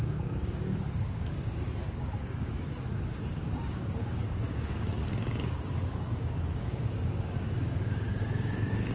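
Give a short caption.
Busy street traffic: motorcycle and vehicle engines running by steadily.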